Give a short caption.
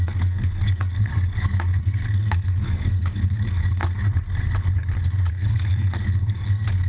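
Steady low rumble of wind and road vibration picked up by a camera mounted on the frame of a moving bicycle, with small knocks and rattles from bumps in the pavement.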